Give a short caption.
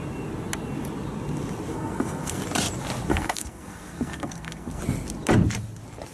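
Rustling and small clicks as someone climbs out of a Vauxhall Zafira Tourer.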